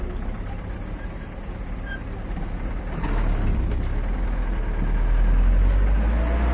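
Steady low rumble of a moving vehicle's engine and road noise, heard from inside the vehicle, growing louder from about three seconds in.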